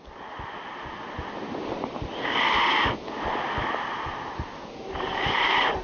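A sleeping person breathing heavily, with two loud, noisy breaths about three seconds apart over a faint background.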